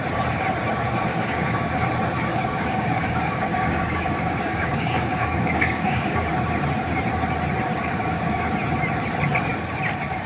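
A large flock of young broiler chickens peeping and cheeping continuously, many birds at once, over a steady machine hum.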